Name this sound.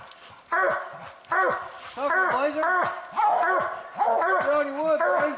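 hound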